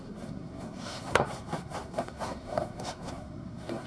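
Flat paintbrush rubbing blue paint back and forth on a stretched canvas: faint, scratchy repeated strokes, about two or three a second, with one sharper tick about a second in.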